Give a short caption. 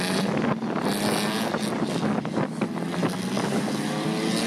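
Drift cars' engines revving hard as they slide through the corners, the engine note repeatedly rising and falling with throttle and gear changes.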